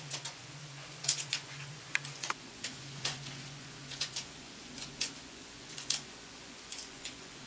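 Fresh green beans being snapped by hand: crisp, irregular clicks and snaps, about one or two a second, with a sharper snap near the end. A faint low hum sits underneath.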